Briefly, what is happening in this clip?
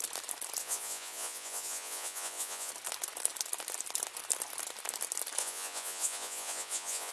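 Steady rain: a dense crackle of many small drops, mostly high-pitched with little low rumble.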